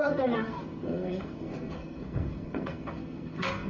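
A child's voice calls out briefly at the start. Then comes light clatter of kitchen utensils against a frying pan while stir-fry is stirred on the stove, with a few small clicks and one sharper click near the end.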